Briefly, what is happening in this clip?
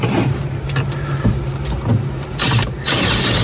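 Cordless drill drilling out the rivets that hold a body panel, with short clicks and knocks.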